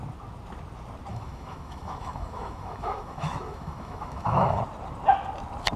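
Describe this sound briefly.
Several dogs running and playing together over dirt and leaf litter, paws scuffling and padding.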